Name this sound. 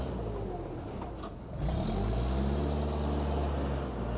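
track loader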